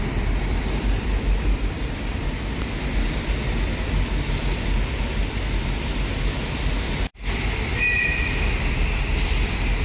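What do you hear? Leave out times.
Steady low rumble of heavy vehicle machinery with constant noise and a few brief, faint high squeaks.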